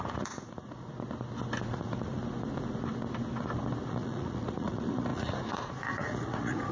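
Steady low hum with crackling and scattered small clicks from a car amplifier and speaker while its RCA input plug is handled, with a few sharper pops near the start and about five and a half seconds in.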